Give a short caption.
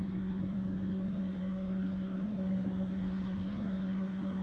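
John Deere 7750 self-propelled forage harvester chopping standing maize for silage, its engine and chopping drum a steady drone, with the tractor pulling the trailer alongside.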